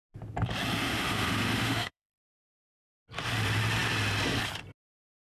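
Cordless drill running in two bursts of about a second and a half each, boring pilot holes through FRP panel board.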